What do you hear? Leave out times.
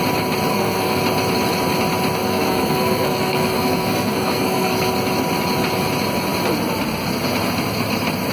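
Volvo B7RLE city bus heard from inside the cabin, its Volvo D7C diesel engine and ZF Ecomat automatic gearbox running under way.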